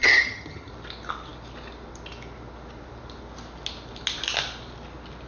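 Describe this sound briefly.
Cooked Dungeness crab shell being cracked and snapped apart by hand, close up: sharp cracks at irregular intervals.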